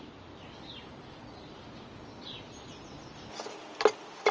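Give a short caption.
Light, scattered metallic clicks and taps of hand-handled engine parts.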